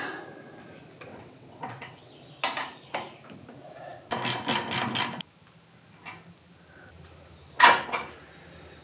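Light metallic clinks and knocks from tools and hydraulic cylinder parts being handled during seal removal, with a quick run of about five rapid strokes halfway through and a sharp knock, the loudest sound, near the end.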